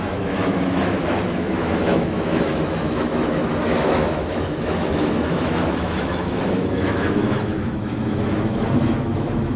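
Boeing 737 jet engines at takeoff-climb power as the airliner climbs out overhead: loud, steady jet noise with faint steady tones running through it.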